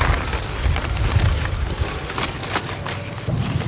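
Mango tree leaves and branches rustling, with several short sharp cracks, as green mangoes are pulled from their stems by hand.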